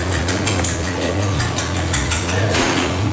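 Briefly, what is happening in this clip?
Metal kitchen utensils clinking and scraping against pots and pans during egg cooking: a run of irregular light clicks over a steady low hum.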